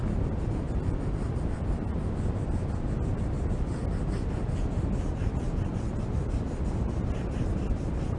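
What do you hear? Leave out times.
Blue colored pencil shading on paper in quick back-and-forth strokes, a dry scratchy rubbing, over a steady low background rumble.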